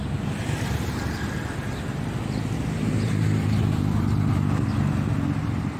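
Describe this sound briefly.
Road traffic on a rain-wet street: motor vehicles' engines running and passing under a steady rumble.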